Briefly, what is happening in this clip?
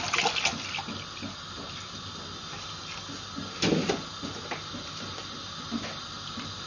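Kitchen work.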